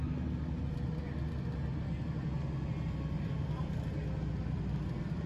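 Bus cabin noise while the bus drives along: the engine running and tyre and road noise, steady and low.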